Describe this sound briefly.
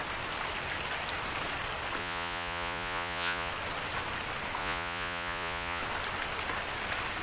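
Heavy rain falling steadily: a dense, even hiss with frequent sharp ticks of single drops.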